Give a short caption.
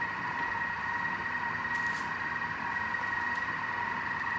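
Thermomix TM6 running its cooking program at speed 1 in reverse, a steady motor hum with a constant whine. A few light knocks from the buns and dish being handled come over it.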